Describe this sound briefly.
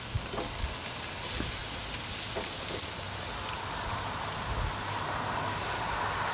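Food sizzling on a hot grill grate as oil-brushed onion and tomato slices are laid down by hand beside cooking steaks: a steady hiss.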